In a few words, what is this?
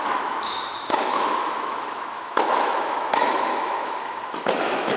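tennis racket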